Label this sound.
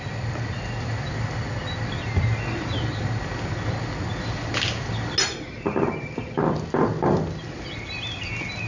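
kitchen utensils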